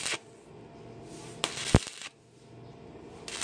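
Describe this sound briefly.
Stick (arc) welding on thin-walled square steel tube.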